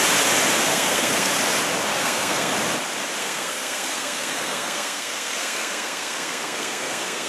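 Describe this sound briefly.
Heavy surf from a typhoon swell breaking and washing in, mixed with wind buffeting the microphone.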